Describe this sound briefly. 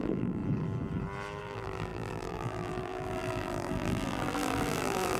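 A prototype CRRC Pro GP50R 50cc two-stroke gas engine swinging a 23x7 propeller on a radio-controlled model plane in flight.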